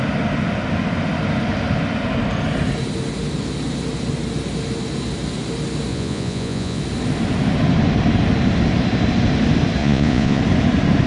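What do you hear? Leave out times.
Steady jet aircraft noise on a flight line, a continuous engine rush with faint steady whines.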